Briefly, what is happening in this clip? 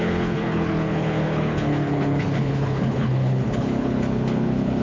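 Limited Late Model race car's engine at racing speed, heard from an onboard camera: its pitch drops as the driver lifts for each turn and climbs again on the straights, several times over.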